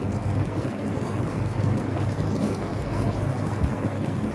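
Chicken in gravy simmering in a wide steel pan on a gas stove: a steady bubbling hiss.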